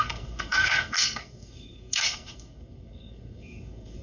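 Sharp metallic clicks and clacks from an AMT Automag V pistol as its magazine and slide are handled: about five clicks in the first two and a half seconds, two of them close together near the one-second mark.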